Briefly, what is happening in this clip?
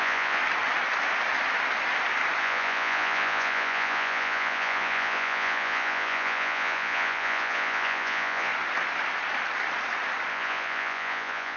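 A large audience applauding.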